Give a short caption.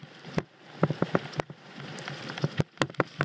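Mountain bike riding down a dry dirt trail, heard from a helmet camera: tyres crunching over dirt and gravel, with frequent sharp knocks and rattles from the bike over bumps.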